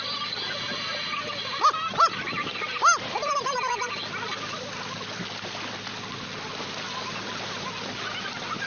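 Water splashing and churning as a dense shoal of fish thrashes inside a purse-seine net drawn up against the boat. Three short, sharp high-pitched calls cut through between about one and a half and three seconds in.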